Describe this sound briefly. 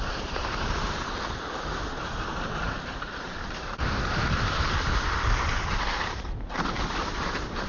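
Wind buffeting a camera microphone while skiing downhill, rumbling in gusts, over the steady hiss and scrape of skis running on packed snow.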